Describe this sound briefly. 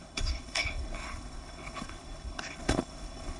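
Chopsticks and spoons clicking and scraping against plates of instant noodles as they are stirred and eaten. There are scattered small clicks.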